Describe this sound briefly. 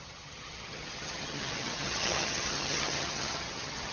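Sea waves washing.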